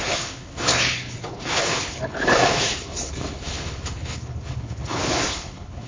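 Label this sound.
rubbing noise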